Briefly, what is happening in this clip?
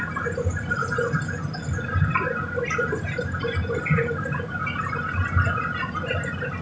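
Minced garlic sizzling gently in melted butter in a nonstick frying pan over a low flame, a fine scatter of small pops and crackles, with a spatula stirring and lightly scraping the pan.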